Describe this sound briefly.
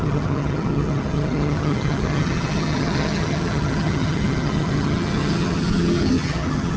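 Steady road and traffic noise from a car driving through city streets.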